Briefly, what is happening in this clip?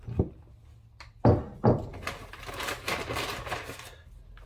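Clear plastic vacuum-sealer bag crinkling and rustling in bursts as it is handled and filled by hand with flaked smoked fish.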